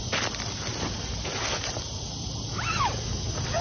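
Footsteps and rustling on dry leaf litter, a few short crackles in the first couple of seconds, over a steady chorus of insects. A brief falling whistle sounds about three seconds in.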